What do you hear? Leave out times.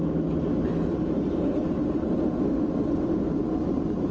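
Steady, loud jet airliner cabin noise while taxiing: a constant low rumble and hum of the jet engines, heard from inside the cabin at a window seat over the wing.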